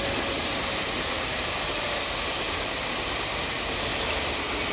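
Steady rushing rumble of a long passenger train rolling past along the hillside track, heard at a distance across open fields.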